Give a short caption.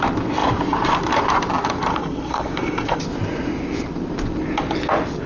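Hard plastic clicking and knocking at irregular moments as the tinted plastic cockpit canopy of a G.I. Joe Eaglehawk toy helicopter is handled and fitted into place.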